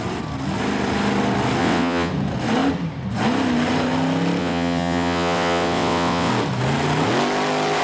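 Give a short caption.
Monster truck big-block V8 engines revving hard, the pitch climbing and falling with each stab of throttle as the trucks jump and spin.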